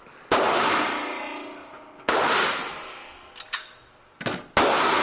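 Three handgun shots, a couple of seconds apart, each a sharp crack followed by a long ringing echo in an enclosed indoor range. A few fainter sharp clicks fall between the second and third shots.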